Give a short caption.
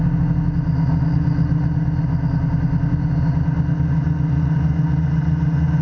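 QAV500 quadcopter's four electric motors and propellers running in flight, heard from the GoPro mounted on its frame.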